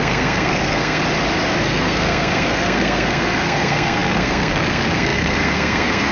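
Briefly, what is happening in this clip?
Go-kart engine running at speed, heard from on board the kart, with other karts running close ahead. Steadily loud, with no let-up.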